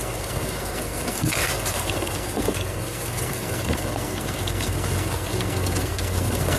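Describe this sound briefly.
Rustling and scratching in the wood-shaving bedding of a Shaw's jird enclosure, coming in several short clusters of clicks, over a steady low hum.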